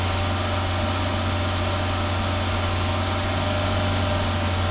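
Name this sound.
car exhaust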